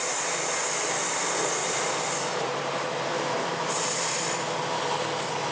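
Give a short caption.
Freightliner Class 70 diesel locomotive running under power as it hauls a container train past.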